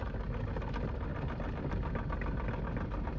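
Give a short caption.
Electric anchor windlass running steadily, hauling the anchor chain aboard.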